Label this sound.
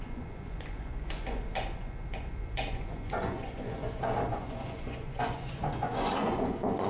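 metal lid handling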